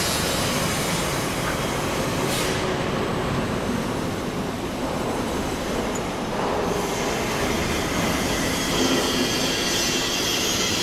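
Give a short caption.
Gearbox-driven roll forming machine running, metal sheet feeding through its roller stations with a steady, bright mechanical noise of rollers and sheet metal.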